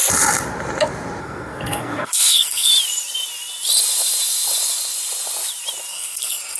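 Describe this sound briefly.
Angle grinder with a wire wheel brushing slag off a fresh flux-core weld bead on steel plate: a high, wavering whine over a hiss.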